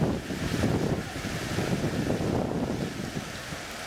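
Wind rumbling and buffeting on the microphone over the steady hiss of water splashing from ground-level fountain jets.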